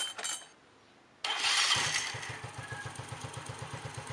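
A Yamaha Mio Sporty scooter's single-cylinder four-stroke engine starts up with the CVT cover off, its belt and pulleys exposed. It catches about one and a half seconds in and settles into a steady idle. A few brief clicks come just before it starts.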